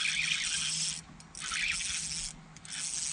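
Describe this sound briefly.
Spinning reel being cranked to bring in a hooked fish, the rod under load: a gritty whirr of the reel's gears, broken by three brief pauses.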